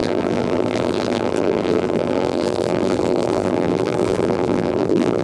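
Motorboat engine droning steadily on the stream, with a short louder sound about five seconds in.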